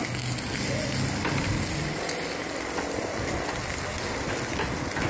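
Meat sizzling over hot charcoal on a kettle grill's grate, a steady crackling hiss, with a few light clicks of metal tongs and spatula against the grate.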